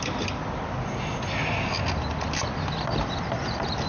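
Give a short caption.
Scattered light clicks and knocks of an outdoor electrical box and its outlet cover being handled and fitted, over a low steady background rumble.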